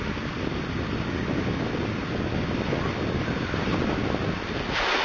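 Water rushing and splashing along an enclosed tube water slide, heard from a camera sliding down inside it. There is a louder hiss of spray about four and a half seconds in.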